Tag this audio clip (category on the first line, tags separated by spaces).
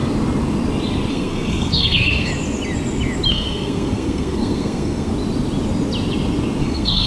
Soundscapes > Nature
weather-data modified-soundscape alice-holt-forest phenological-recording sound-installation nature natural-soundscape artistic-intervention field-recording raspberry-pi data-to-sound soundscape Dendrophone